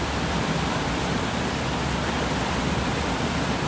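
A steady, even rushing hiss of wet outdoor background noise, with no distinct events in it.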